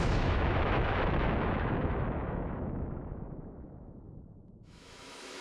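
A single explosion-like boom that hits suddenly just after the start and rumbles away over about five seconds. A steady rushing background noise comes in near the end.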